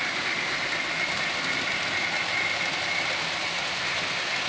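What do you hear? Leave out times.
Model trains running on a layout's track: a steady rumble of wheels on rails with a constant high whine.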